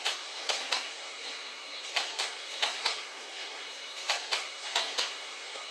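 Wheels of new Tsukuba Express electric cars, towed as a kōshu transfer behind a freight locomotive, clicking over the rail joints above a steady rolling hiss. The clicks come in close pairs, two pairs together and then a pause, repeating through the passage.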